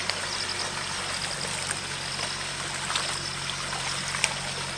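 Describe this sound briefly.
Water sloshing and splashing as a pair of bullocks wade and drag a farm implement through a flooded paddy field, with a few faint clicks and a steady low hum underneath.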